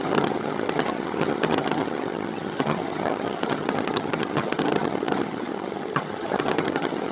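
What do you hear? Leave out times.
Aerial fireworks shells bursting one after another, with many sharp, irregular bangs and crackles throughout.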